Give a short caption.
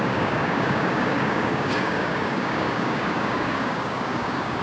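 Road traffic noise, vehicles running past.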